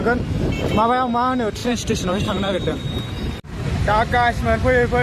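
A man talking over low wind rumble on the microphone and street traffic noise while cycling; the sound cuts off abruptly about three and a half seconds in and the talking resumes.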